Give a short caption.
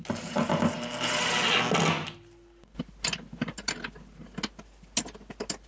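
Cordless driver running in two bursts, driving screws through aluminium rails into plywood.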